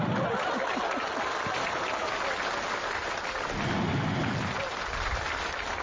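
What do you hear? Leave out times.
Studio audience laughing and applauding.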